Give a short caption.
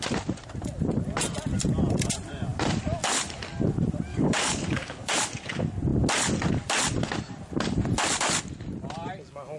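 Semi-automatic pistol shots fired in quick strings, more than twenty in all, with short pauses between strings.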